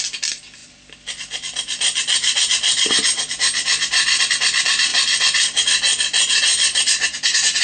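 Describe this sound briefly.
Quick back-and-forth scraping on the yellowed steel face of an axe head after a rust-removal soak, rubbing off the surface residue.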